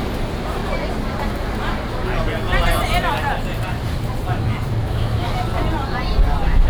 Walking in the dusk market, Traffic sound, vendors peddling, Binaural recordings, Sony PCM D100+ Soundman OKM II